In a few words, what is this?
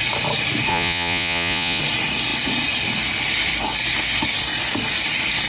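hiss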